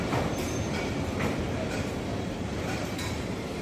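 Steady rumbling machinery noise at a heavy industrial plant, with scattered metallic clinks and knocks.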